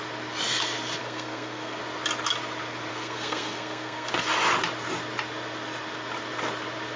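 Handling sounds of a plastic model kit hull and a glue bottle on a work mat: a few soft rubs and small clicks, with a brief louder shuffle about four and a half seconds in, over a steady low hum.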